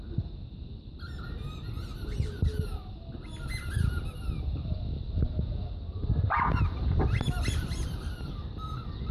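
A Staffordshire bull terrier puppy chews a squeaky dog toy, giving short squeaks now and then. The loudest squeak comes about six seconds in, and a few sharp knocks fall among them.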